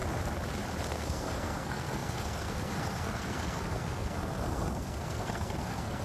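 A 1987 Chevrolet K10 pickup drives along a dirt road, its engine running steadily under loud tyre and road noise. This is its first drive after a blown head gasket was replaced.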